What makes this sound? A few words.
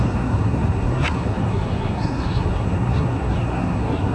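outdoor ambience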